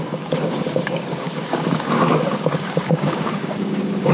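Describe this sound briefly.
Close handling noise as gloved hands bait a fishing hook: irregular small clicks and rustles.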